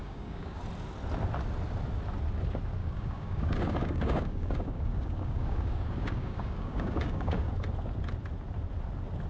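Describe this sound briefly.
Vehicle driving over a rough gravel forest track: a steady low rumble of engine and tyres, with sharp knocks and crunches from stones and bumps.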